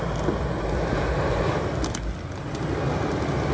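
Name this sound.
pickup truck engine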